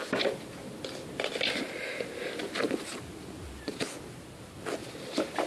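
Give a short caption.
A paper booklet being handled and its pages turned.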